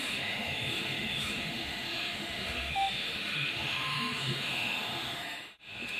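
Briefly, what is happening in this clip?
Electric hair clipper running with a steady buzzing hum as it cuts hair over a comb to blend a fade.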